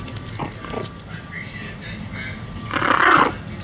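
A young puppy growling briefly, once, about three seconds in.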